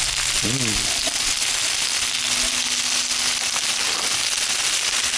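Seasoned chicken wings sizzling and crackling steadily on the grate of a Cadac Carri Chef 2 gas grill over a low flame.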